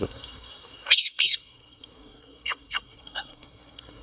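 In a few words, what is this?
parakeet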